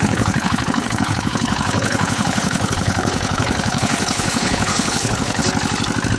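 Small engine-driven water pump running steadily with a fast, even chugging, draining the last of the water out of the canal.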